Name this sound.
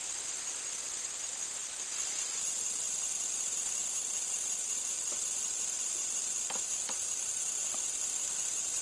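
insects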